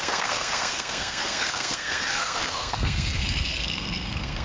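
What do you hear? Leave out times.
Corded angle grinder grinding the cut end of an exhaust pipe clean, a steady high grinding hiss.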